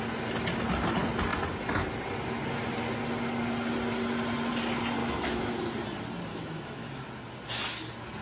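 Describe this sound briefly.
Rear-loader garbage truck's engine running at a raised speed to drive its hydraulics.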